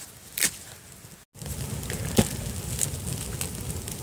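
Campfire of dry sticks and pine burning, crackling with a few sharp pops over a faint steady rush of flames.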